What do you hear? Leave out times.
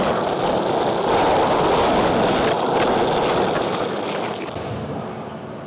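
Skateboard wheels rolling loudly over asphalt, with a few sharp clacks of the board.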